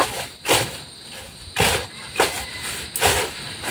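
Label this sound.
machete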